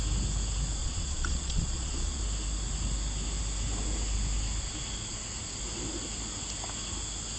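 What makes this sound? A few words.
insects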